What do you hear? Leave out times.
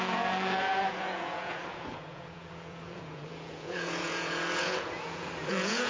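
Rally cars at full throttle, engines revving up and dropping back with each gear change.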